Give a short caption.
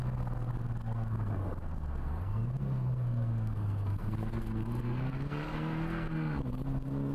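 Toyota Starlet KP61's 1.3-litre 4K-E four-cylinder engine heard from inside the cabin under hard driving: its note climbs steadily and drops sharply at each gear change or lift, several times over.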